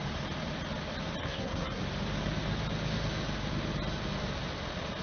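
1988 Ford L-9000 dump truck's Cummins diesel engine idling steadily, a little louder for a couple of seconds mid-way.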